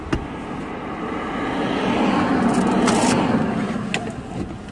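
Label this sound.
car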